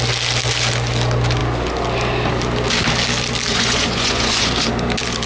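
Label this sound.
handling noise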